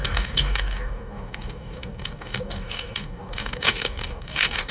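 Thin plastic wrap being picked at and peeled off small hard plastic macaron-shaped cases, a scattering of small crinkles and ticks that grows denser and louder near the end.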